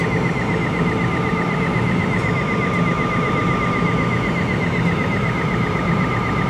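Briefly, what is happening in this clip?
ALP-46A electric locomotive standing at the platform with its electrical equipment running. It gives a steady hum and whine, with a high tone that warbles quickly throughout.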